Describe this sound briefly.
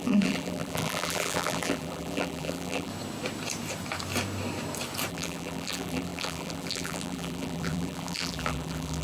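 A person biting and chewing crunchy food close to the microphone.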